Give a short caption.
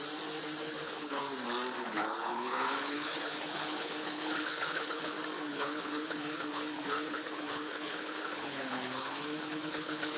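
BMW drift car's engine held at high revs as the rear tyres spin and smoke, with a steady hiss of tyre noise.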